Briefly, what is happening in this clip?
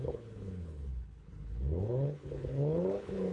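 Hyundai Genesis Coupe with an Ark Performance Grip aftermarket exhaust being free-revved while standing still: the engine note climbs and falls in a string of short blips.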